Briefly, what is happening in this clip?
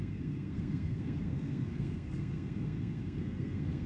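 Steady jet airliner cabin noise during the descent to land: a low rumble of the turbofan engines and airflow, with a faint high steady tone running through it.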